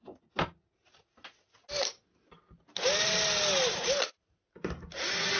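A few light clicks and taps as a flat steel bar is set into its routed groove in an ash board. Then a cordless drill runs twice, each run about a second and a half, with its pitch rising and falling: first drilling a pilot hole through the bar into the wood, then driving a screw to fix the bar.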